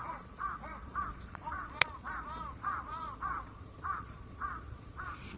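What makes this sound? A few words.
birds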